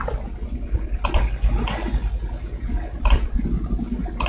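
Computer keyboard keys clicking faintly in a few short clusters as a short text label is typed.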